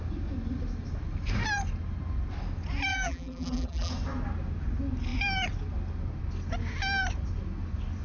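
A cat meowing: four short meows spread over several seconds, over a steady low hum.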